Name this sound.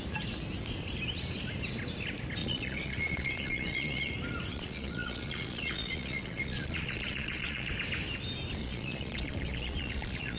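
knife chopping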